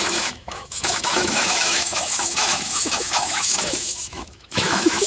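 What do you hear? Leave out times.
Water jetting from a garden hose spray nozzle into a metal bucket and onto a dog's snapping mouth.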